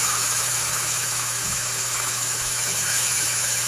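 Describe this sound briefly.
Batter-dusted fish-paste balls wrapped around quail eggs deep-frying in a pot of hot oil.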